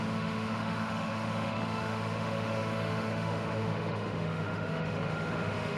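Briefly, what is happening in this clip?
Case IH 6.7L six-cylinder turbo diesel engine of a Case IH Magnum 190 tractor running steadily at an even speed, growing gradually louder over the stretch.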